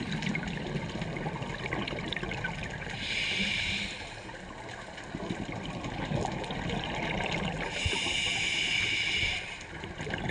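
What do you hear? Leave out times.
Scuba diver breathing through a regulator underwater.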